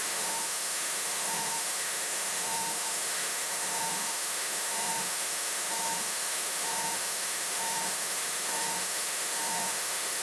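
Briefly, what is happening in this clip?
DMG MORI CMX1100V vertical machining center high-speed milling a pocket in a metal block with a Sandvik end mill in a hydraulic holder: a steady high hiss of the spindle and cut.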